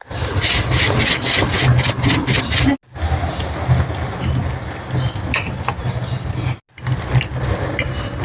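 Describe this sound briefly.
Metal fork clicking against a glass bowl and plate while mashing grilled eggplant.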